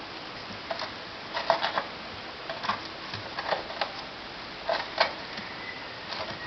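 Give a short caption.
Domestic guinea pig eating from a ceramic bowl: faint, irregular clicks of chewing and food against the bowl, in short clusters.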